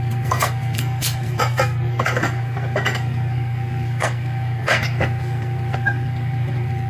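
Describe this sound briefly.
Frame tubes and plastic joints of a Fisher-Price My Little Snugapuppy cradle-and-swing clicking and knocking as the tubes are handled and fitted together. About a dozen short, sharp taps come irregularly.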